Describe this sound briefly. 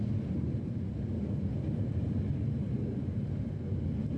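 Container wagons of a freight train rolling past close by: a loud, steady rumble of steel wheels on the rails.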